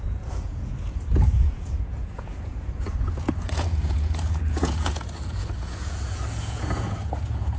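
Light handling noises: scattered soft clicks, scrapes and rustles over a low steady rumble.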